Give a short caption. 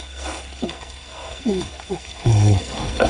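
Wooden spoon clicking and scraping against a metal cooking pot as chicken and papaya pieces are stirred.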